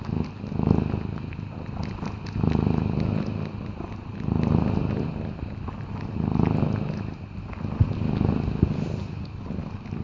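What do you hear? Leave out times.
Cat purring continuously.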